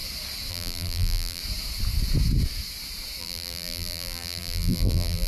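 Outdoor wind buffeting the microphone in two low gusts, about two seconds in and again near the end, over a steady high hiss.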